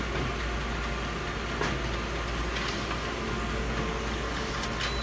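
Office multifunction photocopier running as it prints a copy: a steady mechanical hum with a few faint clicks.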